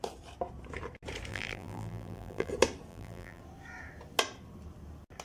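Light knocks and clatter of plastic bowls and a serving plate as salad ingredients are tipped into a large plastic mixing bowl, with the food sliding and dropping in. Two sharper knocks stand out, about two and a half and four seconds in.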